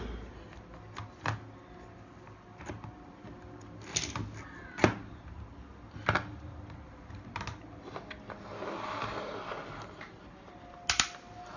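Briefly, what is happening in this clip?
Irregular plastic clicks and knocks as a toy excavator and plastic building blocks are handled and bumped together on a wooden table.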